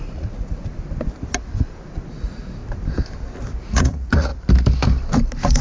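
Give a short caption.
Handling noise of hands working up under a car dashboard.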